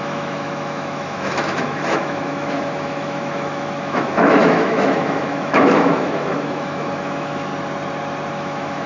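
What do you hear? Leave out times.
MAIT HR130 rotary piling rig running with a steady engine hum, broken by loud knocks from the rig's drilling gear.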